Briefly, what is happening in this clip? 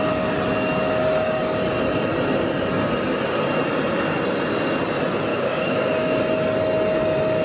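Vax carpet washer's motor running steadily, a high even whine over a rush of suction air, as its hand tool is worked over stair carpet.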